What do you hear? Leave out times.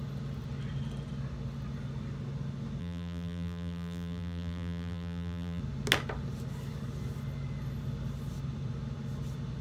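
Steady low mechanical hum, even in level.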